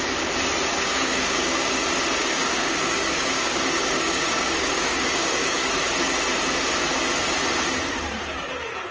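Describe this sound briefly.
Wagner Control Pro 250M airless paint sprayer's pump motor running steadily in prime mode with its pressure dial at one, drawing paint up to fill the suction and return tubes.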